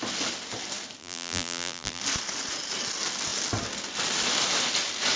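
Thin clear plastic bag crinkling and rustling as it is pulled off a PC case, with a few light knocks along the way.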